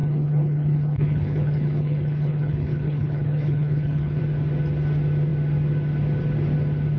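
Airliner cabin noise: a loud, steady drone with a strong low hum, from the engines and cabin air system. There is a single click about half a second in.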